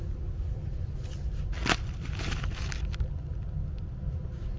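Loose blown-in attic insulation rustling and crackling as a hand digs through it, with one sharp crackle about one and a half seconds in, over a steady low rumble.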